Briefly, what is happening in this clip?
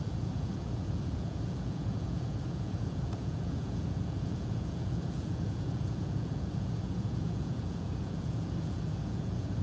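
Steady low background rumble, even throughout, with no distinct events.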